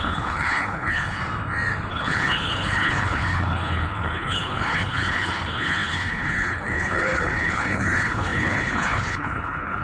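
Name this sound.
crow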